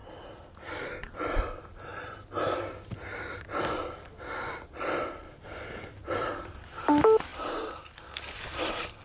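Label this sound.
breathing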